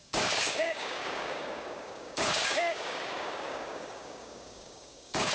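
Three AR-15 rifle shots in 5.56 mm, two and three seconds apart. Each shot is loud and leaves a long echo. About half a second after each, a short ring comes back from the steel silhouette target being hit.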